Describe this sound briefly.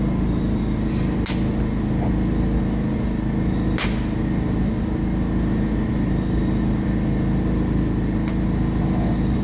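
Wood fire burning in a metal fire pit.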